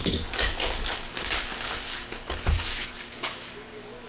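Plastic wrapping on 2014-15 Donruss basketball card packs crinkling and tearing as it is ripped open, in a run of short rustles and crackles.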